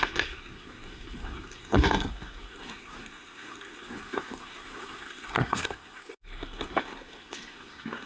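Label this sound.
stones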